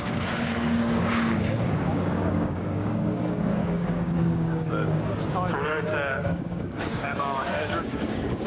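Volvo 940 estate's engine working hard as the car is thrown around a coned course on loose dirt, its note rising and falling with the throttle over the rasp of tyres on gravel.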